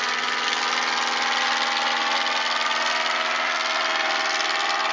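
Bristol Boxkite replica's 100 hp Rolls-Royce-built Continental O-200 flat-four engine running steadily in flight, a constant drone made of many even tones.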